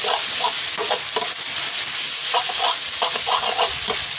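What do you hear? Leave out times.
Pad thai noodles sizzling in a wok while a metal spatula stirs and tosses them, scraping and clinking against the pan in quick repeated strokes over a steady frying hiss.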